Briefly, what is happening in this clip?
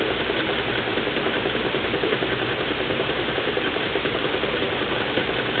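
Small homemade Stirling hot-air engine, heated by a Sterno can, running steadily with a fast, even mechanical ticking from its moving piston, displacer and flywheel.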